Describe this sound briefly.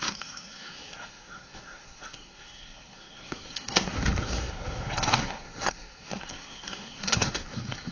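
Rustling and scattered knocks from a netted quail-pen door being unclipped and opened and someone stepping through, with faint short bird chirps repeating in the background.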